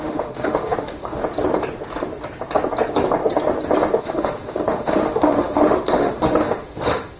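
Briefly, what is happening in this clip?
Metal parts clinking on a workbench as axle nuts and washers come off an electric unicycle hub motor: a few sharp clinks.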